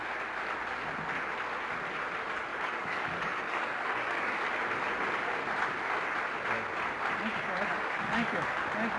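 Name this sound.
applause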